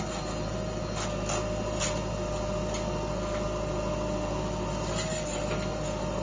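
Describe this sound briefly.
JCB 3DX Eco backhoe loader's diesel engine running with a steady hum.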